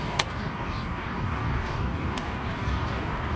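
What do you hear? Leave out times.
Water sloshing around a muskie held at the shoreline.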